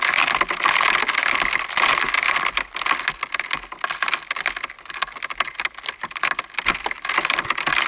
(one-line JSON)
{"title": "Lithuania, Utena, on the first ice", "date": "2011-12-28 15:30:00", "description": "The first ice on the shore of the lake. Its about 1-2 milimetres thin and acts as good membrane. Ive placed contact microphones on it to record subtle movements in water.", "latitude": "55.52", "longitude": "25.63", "altitude": "127", "timezone": "Europe/Vilnius"}